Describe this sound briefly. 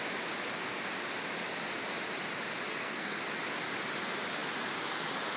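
Nugget Falls, a large waterfall, pouring down a rock face into a glacial lake.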